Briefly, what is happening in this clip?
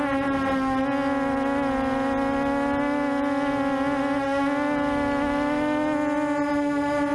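QAV400 quadcopter's motors and propellers buzzing in flight, heard from its onboard camera: a steady hum with a strong low note and a stack of overtones, wavering slightly in pitch.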